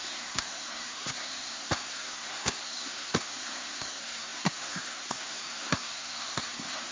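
Footsteps of one person climbing stone steps strewn with dry leaves, an even step about every two-thirds of a second. A faint high insect trill runs behind them.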